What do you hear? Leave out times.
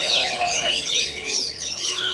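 Oriental magpie-robins singing over one another: a dense, continuous stream of quick, varied chirps and whistles, with slower, lower slurred whistles mixed in.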